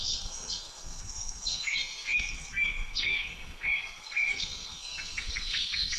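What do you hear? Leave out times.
Many small birds chirping and trilling over one another, over a faint steady background hiss.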